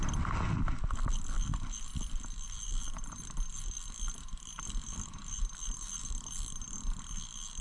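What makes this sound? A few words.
wind noise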